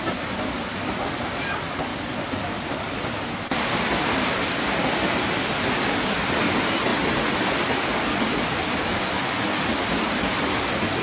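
Rushing water of a rocky mountain stream and small waterfall, a steady hiss. About three and a half seconds in it cuts abruptly to a louder, closer stretch of the same water.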